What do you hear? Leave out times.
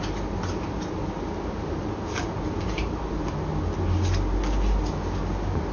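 Tarot cards being picked from a deck fanned out on a cloth-covered table: scattered soft clicks and taps of card on card.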